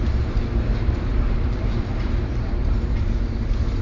Fuxinggang Station, Beitou District - MRT stations